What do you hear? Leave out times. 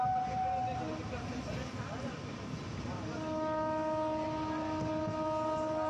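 A moving passenger train, heard from an open coach doorway: the steady rumble of the wheels on the rails, with the locomotive's horn held in two long blasts.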